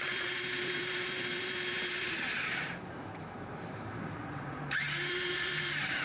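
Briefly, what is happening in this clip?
Snap-on power ratchet spinning out water pump bolts on a Chrysler 3.8 L V6, with a steady motor whine and hiss.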